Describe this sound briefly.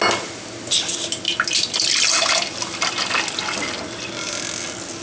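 Stainless steel saucepan clinking as it is handled.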